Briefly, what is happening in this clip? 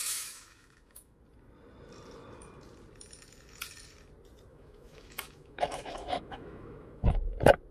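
G&G ARP 9 airsoft gun.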